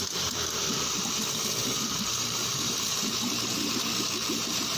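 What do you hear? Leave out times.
1977 Suzuki DT9.9 two-stroke twin outboard starting with a pull on the starter rope, catching at once and running, revved up and down on the tiller throttle with its propeller churning the water in a test tank.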